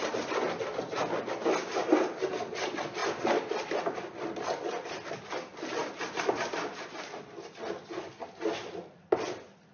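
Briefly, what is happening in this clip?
A painted panel being abraded by hand, sanding or scraping the paint with quick back-and-forth rubbing strokes. It runs in a steady scrubbing rhythm.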